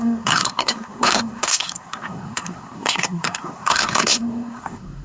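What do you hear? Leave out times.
Hard clicking and clacking of solid wooden Cuboro blocks and glass marbles.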